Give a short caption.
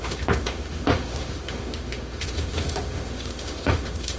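Slices of andouille sausage dropped into a skillet of bacon grease and pushed into place by hand: scattered soft taps and clicks of the pieces against the pan.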